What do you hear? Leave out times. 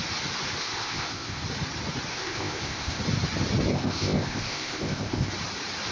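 Heavy typhoon rain pouring steadily with strong wind.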